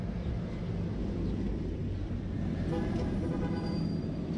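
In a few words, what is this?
vehicle horn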